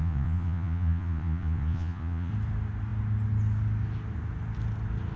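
Steady low mechanical hum, like an engine or motor running at an even speed, with a few faint, short high chirps now and then.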